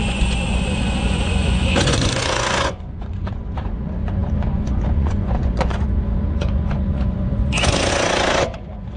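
Impact wrench on a lug nut: a high whir for about two seconds, then about a second of loud hammering, and a second hammering burst near the end as another nut is snugged. A steady low hum runs beneath.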